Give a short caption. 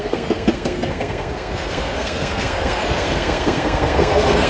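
Passenger train coaches rolling past on jointed track, their wheels clicking and clacking over the rails with a steady rumble.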